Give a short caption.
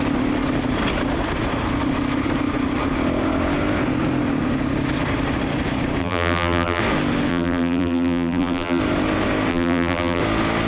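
Single-cylinder dual-sport motorcycle engine running loudly under way, its revs rising and falling with the throttle.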